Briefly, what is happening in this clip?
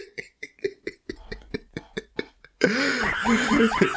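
A man laughing hard. The first part is quick, breathy pulses of laughter.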